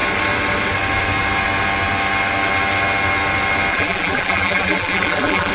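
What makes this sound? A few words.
hum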